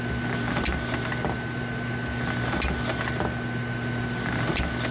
Sound effects > Other mechanisms, engines, machines
A slide projector fan running with changes.